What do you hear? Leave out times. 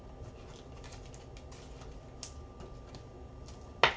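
About a dozen sharp, scattered taps and clicks of things being handled and set down on a desk, some in quick pairs, over a low steady background hum.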